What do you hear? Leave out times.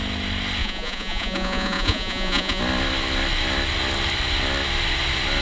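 Yamaha YZ250F dirt bike engine revving hard under acceleration, its pitch climbing and falling several times as the gears change.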